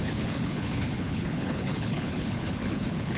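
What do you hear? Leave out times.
Intermodal freight train's loaded well cars and flatcars rolling past close by: a steady, loud rumble of wheels on rail with clickety-clack over the rail joints.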